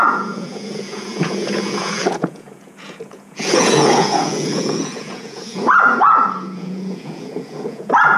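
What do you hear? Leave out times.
Small dogs barking in short, sharp single barks.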